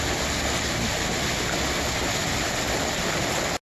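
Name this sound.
rain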